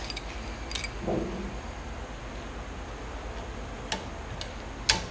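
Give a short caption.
A few scattered sharp metal clicks and clinks of a wrench and axle parts being handled while fitting the pinion yoke and nut on a Dana 30 differential.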